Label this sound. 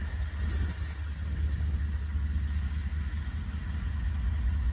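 locomotive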